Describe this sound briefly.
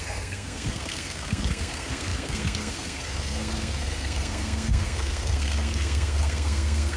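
Water trickling and running steadily into a garden pond, with a low rumble that comes and goes.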